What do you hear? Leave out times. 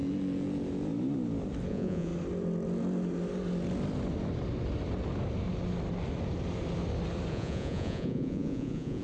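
Snowbike's motorcycle engine running hard, revving up and down continuously as it is ridden.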